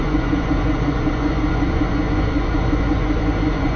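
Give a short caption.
Tow truck's engine idling steadily, a constant low drone with no change in speed, with a few faint ticks.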